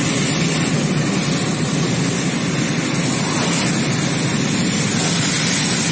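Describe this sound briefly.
Steady road noise inside a moving car: engine and tyres running evenly.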